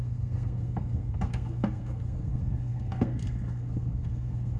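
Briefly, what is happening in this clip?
A steady low hum in the background, with scattered light clicks and knocks as a plastic snowmobile oil reservoir and engine-bay parts are handled.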